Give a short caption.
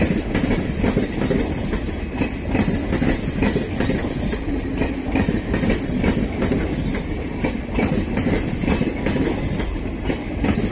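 Passenger train coaches rolling past close by on a curve.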